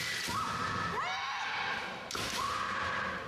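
Women kendo fighters shouting kiai at each other: a run of long, high-pitched drawn-out cries from two voices, overlapping and rising at their starts. A single sharp knock comes near the end.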